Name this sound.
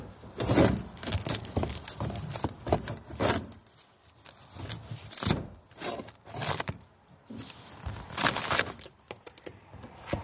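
pry bar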